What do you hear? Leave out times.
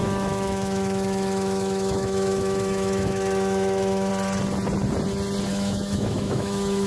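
Small single-seat coaxial helicopter hovering low: its engine and rotors give a loud, steady hum at one constant pitch, with a few brief gusts of wind noise on the microphone.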